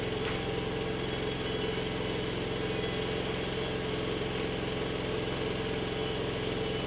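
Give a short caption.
Small engine running steadily at a constant speed.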